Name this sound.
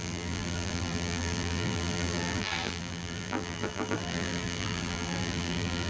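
handling noise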